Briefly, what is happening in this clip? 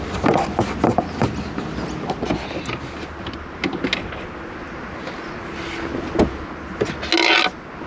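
Irregular clicks, taps and knocks of hand tools and plastic trim in a car dashboard as an old aftermarket head unit is worked loose for removal.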